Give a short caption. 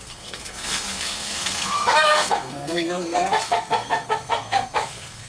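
Chickens clucking in short repeated calls.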